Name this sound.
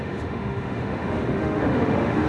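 vehicle horn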